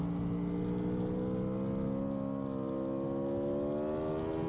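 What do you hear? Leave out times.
2018 Aprilia RSV4's V4 engine running at full track pace, over the rush of wind.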